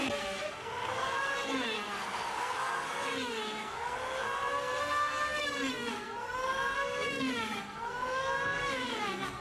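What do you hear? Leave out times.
Several handheld electric power planes and sanders running on wooden hull planking, their motors whining together.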